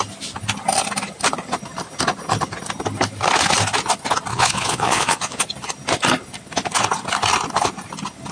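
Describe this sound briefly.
Hands working copper wire on a plastic switch board: irregular small clicks, scrapes and rustles as the phase wire is looped onto the switch terminals, with a few sharper clicks.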